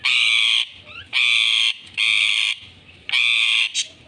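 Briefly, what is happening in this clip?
Rose-ringed (Indian ringneck) parakeets calling. Rapid chattering trills come first.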